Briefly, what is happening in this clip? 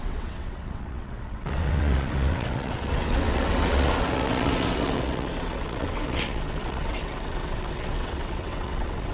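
Mercedes-Benz heavy truck with a semi-trailer driving slowly by, its diesel engine running with a low rumble and tyre noise. There are a couple of short air-brake hisses.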